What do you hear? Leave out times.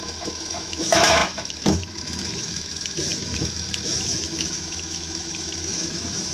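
Hexbug Tombstone toy battle robot's small electric motors whining steadily.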